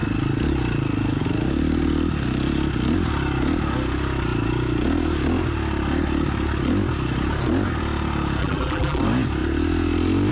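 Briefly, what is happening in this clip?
Off-road motorcycle engine running continuously under way, its revs rising and falling again and again with the throttle.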